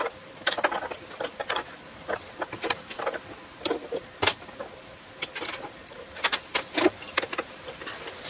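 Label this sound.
hand tools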